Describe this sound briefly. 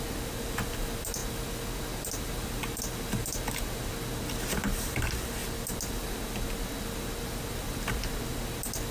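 Sparse, irregular keystrokes and clicks on a computer keyboard and mouse while working in 3D modelling software, over a steady low hum.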